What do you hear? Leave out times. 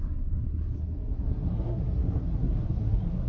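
Boat motor running steadily with a low hum, with wind on the microphone.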